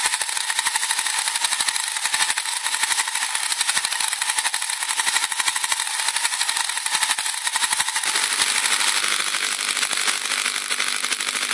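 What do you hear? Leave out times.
Tesla coil with a ring-shaped halo toroid, sparking steadily from the rim of the ring with a loud, continuous buzz of electrical discharge.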